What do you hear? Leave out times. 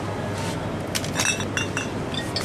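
Glass beer bottles clinking as they are taken from a shop fridge and set into a plastic basket.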